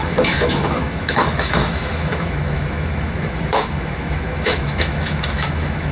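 Small cardboard boxes being handled and opened: rustling with a few sharp cardboard clicks and taps, the loudest a little past halfway, over a steady low hum.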